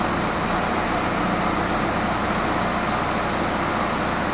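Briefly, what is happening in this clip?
Case 590 Super-L backhoe's diesel engine running steadily while the loader hydraulics raise and tilt the bucket, working air out of the freshly resealed bucket tilt cylinders.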